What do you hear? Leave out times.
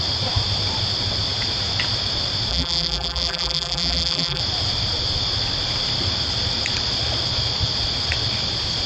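Steady late-summer insect chorus: a continuous high-pitched trilling that never lets up, with a few faint, scattered ticks and snaps.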